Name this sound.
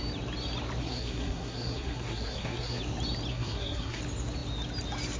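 bird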